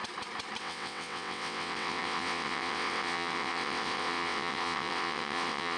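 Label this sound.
diesel engine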